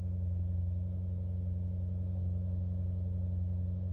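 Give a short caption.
Jaguar XF's engine idling steadily with a deep, even hum.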